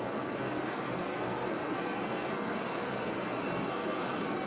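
Trumpf TrumaBend V850 hydraulic press brake cycling its ram: a steady hum of the hydraulic drive with a high hiss over it, which stops shortly after the end.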